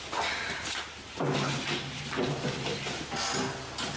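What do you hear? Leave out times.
A few short wooden knocks and bumps in a small room.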